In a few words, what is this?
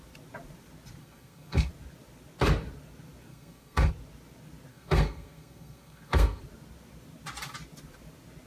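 soap mold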